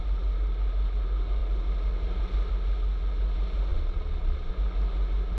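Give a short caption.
Steady low rumble of wind buffeting the microphone of a camera riding on an electric bicycle at road speed.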